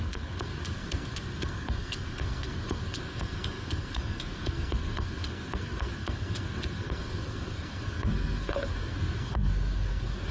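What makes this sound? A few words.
hatchet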